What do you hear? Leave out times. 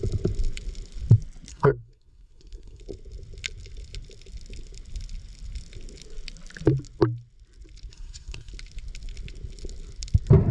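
Water rushing and gurgling against a camera in the water, a deep churning noise with scattered sharp clicks and knocks.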